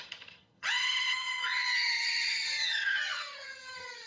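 A child's long, loud, high-pitched shriek, held for about three seconds and sliding down in pitch at the end, just after a few short clicks.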